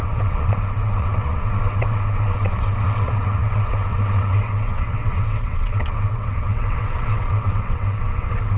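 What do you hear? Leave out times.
Wind buffeting and tyre-on-road rumble picked up by a bicycle-mounted camera's microphone while a road bike rides at race speed, around 20 to 29 mph. A few sharp clicks and knocks come through.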